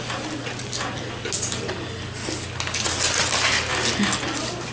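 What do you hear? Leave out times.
Close-up eating sounds: scattered clicks and crinkles of paper sandwich wrappers being handled and of chewing, over a faint low hum.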